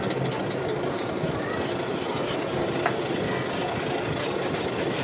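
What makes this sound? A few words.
hand tools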